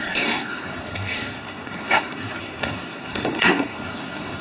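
Stainless steel spatula scraping and clinking against a wok as greens and bean sprouts are tossed in a stir-fry. There are a handful of separate strokes, the loudest about three and a half seconds in.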